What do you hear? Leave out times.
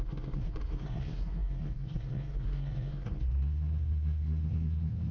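Ford Bronco's engine running steadily under way, heard from inside the cab, with scattered knocks and rattles.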